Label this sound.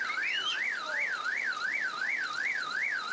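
car alarm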